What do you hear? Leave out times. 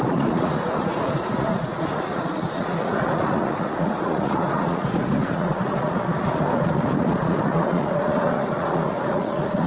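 Boeing 787 Dreamliner's GEnx turbofan engines at climb power shortly after takeoff, passing overhead as a steady, deep jet rumble with a faint high whine.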